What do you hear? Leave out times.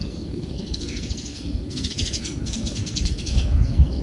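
Eurasian tree sparrows at a seed feeder: scattered sharp clicks of beaks pecking at the seed.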